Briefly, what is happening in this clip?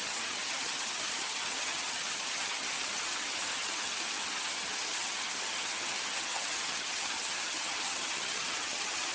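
Water cascading down a stepped stone garden waterfall into a pond: a steady, even rush of splashing water that does not change.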